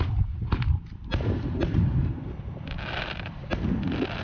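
Aerial firework shells bursting: about five sharp bangs, each under a second or two apart, over a low rumble, with a hissing crackle of sparks starting about three seconds in.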